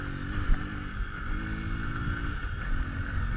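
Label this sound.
motorcycle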